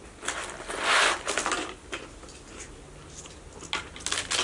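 Close-mic eating sounds: a soft rustle about a second in, then a few quick crackles near the end as fingers pick at crinkle-cut fries in their paper carton.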